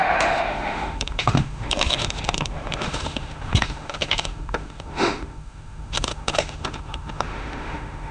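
Handling noises around a race car's cockpit: scattered clicks, knocks and rustling as harness straps and cockpit parts are moved about. A pair of knocks comes about a second in, and a single sharp click about three and a half seconds in.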